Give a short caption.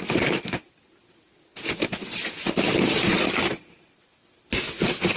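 Rustling and crinkling of small plastic hair ribbons being picked through and handled in a plastic toy tray. The sound comes in four stretches with two short silent pauses between them.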